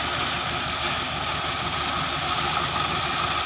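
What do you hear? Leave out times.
A thick jet of water from a motor-pump hose splashing steadily onto a tractor and its rotavator, over an engine running steadily at idle.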